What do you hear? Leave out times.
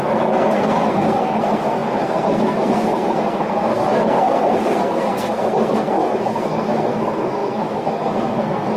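JR Kyushu 305 series electric train running, heard from inside motor car MoHa 304-103. Its steady rolling noise and low hum are broken by irregular clicks of the wheels over rail joints.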